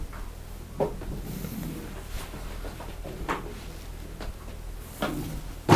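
A few separate clunks and knocks from an old barber chair as it is worked and tilted back, the loudest near the end.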